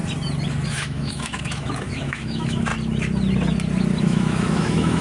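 Ambient sounds of an open workshop. Birds, likely chickens, chirp over and over, and a steady low motor hum rises slightly in pitch partway through. A few light clicks come from wires and circuit-board parts being handled.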